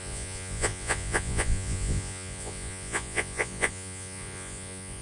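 Sharp clicks in two runs of four, about four a second, over faint low rustling.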